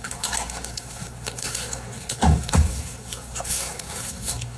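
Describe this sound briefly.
Close-miked eating at a table: chewing, with many small clicks of chopsticks against dishes.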